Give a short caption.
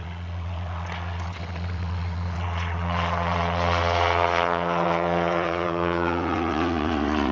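1979 Cessna 172N Skyhawk's four-cylinder Lycoming engine and propeller running at takeoff power.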